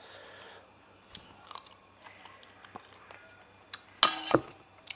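A person chewing food close to the microphone, with small clicks and a short, sharper, louder noise about four seconds in.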